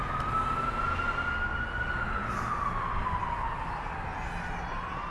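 An emergency vehicle siren in a slow wail. The pitch rises for about two seconds, falls for about three, then starts climbing again near the end.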